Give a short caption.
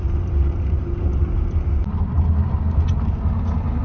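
Car cabin noise while driving: a steady low engine and road rumble.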